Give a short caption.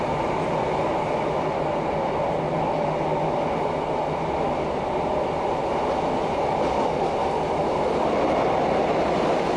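Steady running noise inside a Class 150 diesel multiple unit travelling at speed: the drone of the underfloor diesel engine and the wheels running on the rails.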